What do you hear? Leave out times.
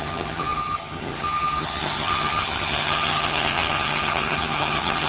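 Diesel bulldozer working, its engine running steadily under load.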